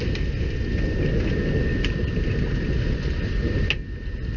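Steady low rumble of a small fishing boat's engine mixed with wind on the microphone, with two sharp knocks, about two and about four seconds in.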